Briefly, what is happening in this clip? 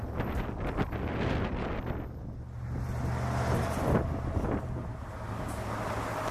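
Semi trucks passing close by one after another, their diesel engines running with tyre and road noise.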